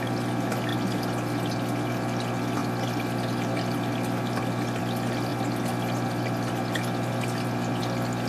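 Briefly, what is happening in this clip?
Water trickling and splashing in a seawater aquarium tank over a steady hum of pumps and equipment.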